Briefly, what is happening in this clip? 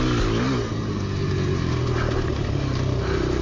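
Kawasaki KLX pit bike's small four-stroke single-cylinder engine running on and off the throttle while being ridden, its pitch wavering.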